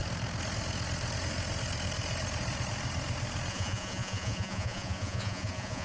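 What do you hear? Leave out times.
Vintage Hanomag tractor engine running steadily under load while pulling a trailed plough.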